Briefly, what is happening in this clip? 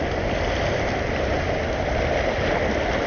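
Seawater washing and lapping over a shallow rocky reef, a steady rushing wash of small waves.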